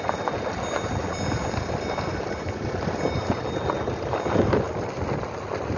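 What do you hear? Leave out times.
Strong wind rushing and buffeting the microphone, swelling and easing unevenly, over the steady noise of a vehicle driving along slowly.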